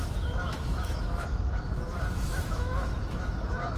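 Waterfowl calling in the background, geese honking and ducks, with a few higher songbird chirps over a steady low rumble.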